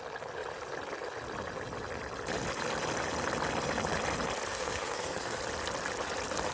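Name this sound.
boiling pot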